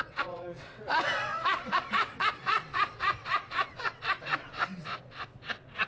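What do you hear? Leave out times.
A man laughing hard in a long fit.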